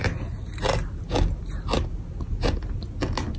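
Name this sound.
sand chewing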